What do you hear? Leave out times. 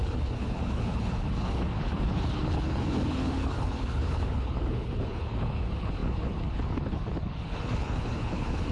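Yamaha MT-07's parallel-twin engine running on the move.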